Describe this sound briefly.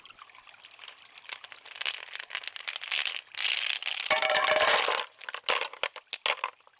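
A small stream trickling steadily.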